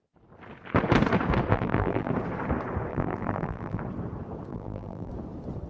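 A thunder-like rumble: a sharp crackling crack about half a second in, then a rolling rumble that slowly fades away.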